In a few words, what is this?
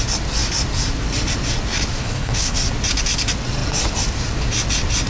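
stick on paper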